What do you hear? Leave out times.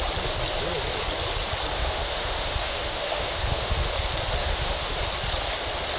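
Shallow river water running over a rocky bed, a steady rushing hiss.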